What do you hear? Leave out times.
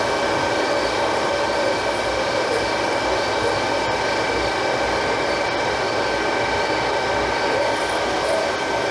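TOS R5 lathe running with a steady gear whine while a honing tool works in the oiled bore of a 100cc kart engine cylinder.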